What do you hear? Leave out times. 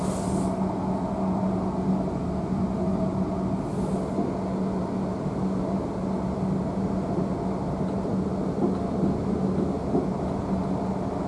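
Interior running noise of a Class 444 Desiro electric multiple unit at speed: a steady rumble with a low hum, heard inside the passenger saloon.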